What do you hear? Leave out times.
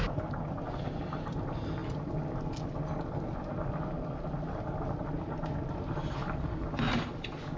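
Chef's knife chopping cooked crab and lobster meat on a wooden chopping board.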